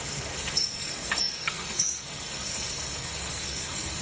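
Rushing water around a river-rapids raft ride, a steady noisy wash, with a few brief high squeaks in the first two seconds.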